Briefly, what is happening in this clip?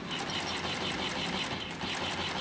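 HIGHTEX twin-needle post-bed sewing machine stitching thick decorative thread through sofa leather. It runs in bursts with short pauses.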